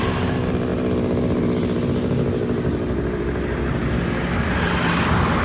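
Motorcycle engine running steadily, swelling slightly about four and a half seconds in.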